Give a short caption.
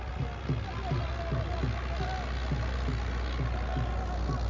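New Holland 640 diesel tractor engine running hard as it pulls a disc harrow through soil, its steady low note shifting a couple of times. Many voices of a crowd shout and call over it.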